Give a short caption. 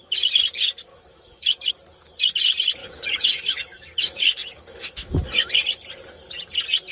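Colony of budgerigars chattering and warbling, the mating calls of a breeding flock: a dense run of fast, high chirps with brief pauses now and then.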